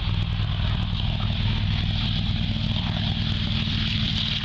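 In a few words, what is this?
airplane engine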